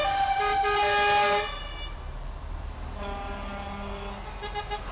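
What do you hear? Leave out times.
Convoy of heavy trucks, Scanias among them, driving past close by with a steady low engine rumble.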